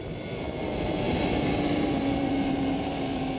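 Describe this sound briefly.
BMW S1000RR inline-four race-bike engine at speed, heard onboard with wind rush.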